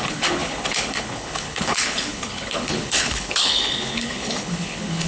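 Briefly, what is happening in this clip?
Scattered small clicks and knocks as percussion instruments and a yangqin are handled and readied before playing.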